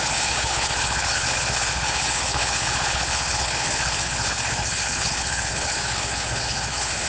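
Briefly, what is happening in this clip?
Mahindra Jivo 245 4WD compact tractor's two-cylinder diesel engine running steadily while driving a Maschio rotavator that tills the soil.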